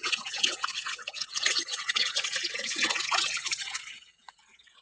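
Irrigation water trickling and splashing as it runs into the beds of an alfalfa field, a busy patter of small drips and gurgles that stops about four seconds in.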